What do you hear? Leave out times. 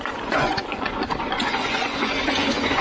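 Mountain bike rattling and clicking as it rides down a singletrack trail.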